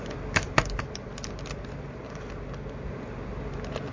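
Fingers handling the small plastic and paper pieces of a nail polish strip package: a scatter of small clicks and ticks, with two sharper clicks close together about half a second in.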